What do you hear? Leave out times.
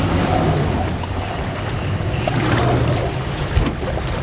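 Boat engine idling with a steady low hum, under wind and water noise along the hull.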